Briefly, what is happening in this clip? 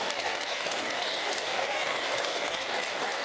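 Audience applauding.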